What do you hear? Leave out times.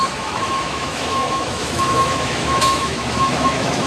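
Electric airport passenger cart's warning beeper sounding a regular run of short, high beeps over steady crowd noise as it drives slowly through the walking passengers.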